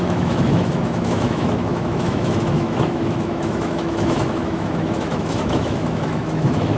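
Inside a 26-year-old Mitsubishi Fuso Aerostar two-step city bus under way: its diesel engine runs steadily, with road noise and light clicking rattles from the cabin.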